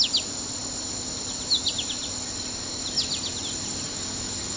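Steady high-pitched chorus of insects, with a bird giving three or four short runs of quick, falling chirps.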